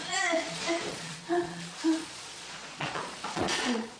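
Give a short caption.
A woman making short, wordless vocal sounds of effort while straining to get up out of an armchair, bound in many layers of cling wrap.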